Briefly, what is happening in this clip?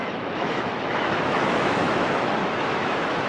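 Ocean surf breaking and washing up a sandy beach, swelling and fading.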